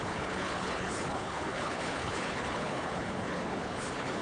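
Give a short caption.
Wind rushing over the microphone and road noise from a vehicle driving at speed, heard from an open-sided passenger truck.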